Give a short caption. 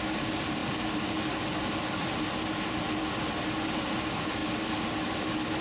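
Steady running noise of an express train on the move, heard from inside.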